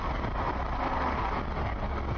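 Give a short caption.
Steady engine and road rumble of a moving car, recorded by its dashcam.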